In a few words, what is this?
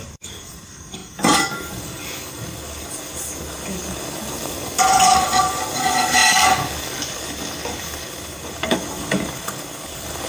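frying pork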